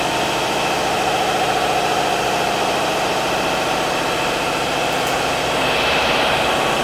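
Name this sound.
machinery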